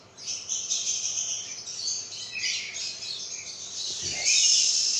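Birds chirping and squawking in dense, overlapping high-pitched calls, louder from about four and a half seconds in, with a brief low thump just before.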